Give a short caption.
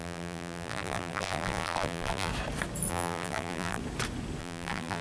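A kitten shifting and rolling over on a coarse felt surface.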